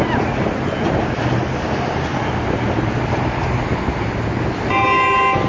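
A passing vehicle's horn gives one honk of about half a second near the end, a driver honking in support of the protesters at the roadside, over steady traffic noise from cars going by.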